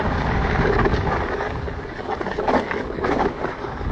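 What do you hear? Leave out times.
Mountain bike riding fast down a rocky gravel trail: tyres crunching and rumbling over loose stones, with rattles and knocks from the bike, and wind rushing over the microphone.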